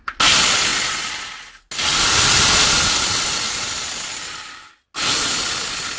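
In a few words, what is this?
angle grinder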